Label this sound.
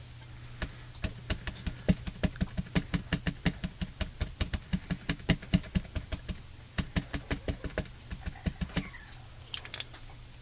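ink pad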